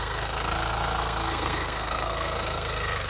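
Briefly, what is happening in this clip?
Engine of a KisanKraft 350D mini power tiller running steadily under load as its rotary tines churn through soil.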